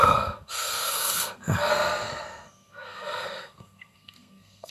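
A man breathing hard through his mouth, four heavy breaths that get quieter, panting against the burn of a superhot chilli.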